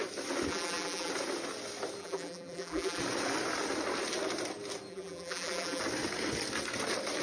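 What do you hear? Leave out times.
Upright vacuum cleaner running on carpet and picking up scattered debris: a steady motor hum with frequent clicks and crackles as bits rattle up through it.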